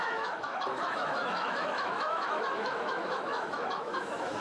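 Men laughing and chuckling, an unbroken stretch of laughter.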